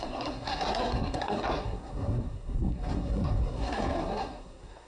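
Footsteps on a paved yard with wind and handling rumble on a head-mounted action camera's microphone as the wearer walks. The sound comes in two louder stretches with a lull about four and a half seconds in.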